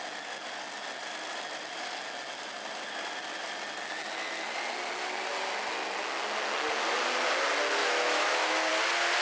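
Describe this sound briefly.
Multi-engine modified pulling tractor running at idle with a high whine.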